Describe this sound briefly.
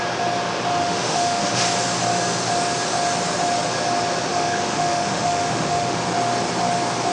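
Japanese level-crossing warning bell ringing in a rapid, even repeat over the steady rumble and hum of an N700-series Shinkansen trainset passing over the crossing.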